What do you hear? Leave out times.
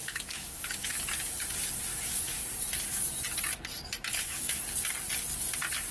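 Aerosol can of Dupli-Color tire paint spraying.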